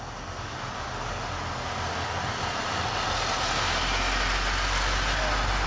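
Low rumble of a passing vehicle that builds steadily for about four seconds and is loudest near the end.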